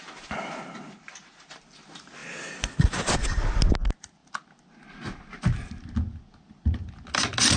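Handling noises and scattered clicks as a power cable is worked in an attic, then, about seven seconds in, a quick run of rhythmic rubbing strokes as the cable is drawn along wood.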